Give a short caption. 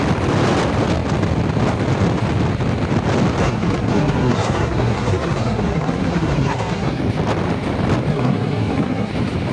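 Passenger train running at speed, heard from an open coach door.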